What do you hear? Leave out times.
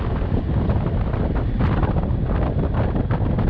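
Wind buffeting the microphone over the steady running of a 250cc scooter engine on the move.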